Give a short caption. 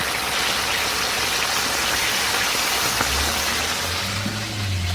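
Flour-coated chicken pieces deep-frying in hot oil in a skillet, a steady crackling sizzle.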